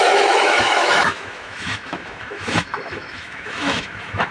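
A loud hiss lasting about a second and a half that stops abruptly with a sharp knock, then scattered thuds and rubbing of rubber as a truck tyre's inner tube is pulled out of the tyre.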